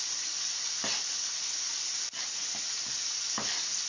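Steady sizzle of young potatoes frying in deep oil, with knife strokes onto a wooden cutting board as a king oyster mushroom is sliced, the sharpest about a second in and near the end.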